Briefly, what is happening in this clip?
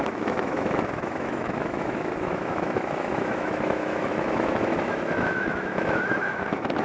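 Rental go-kart's small engine running at speed, its pitch rising and falling as the driver comes on and off the throttle through the corners, heard from the kart itself under a heavy rush of wind and road noise.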